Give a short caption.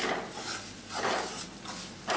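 Flat wooden spatula scraping and stirring semolina roasting in ghee in a nonstick kadai.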